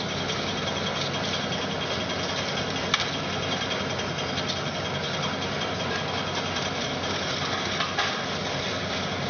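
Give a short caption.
Heavy demolition machinery's diesel engine running steadily, with a few sharp cracks and crunches of breaking building material.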